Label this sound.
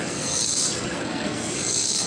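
insect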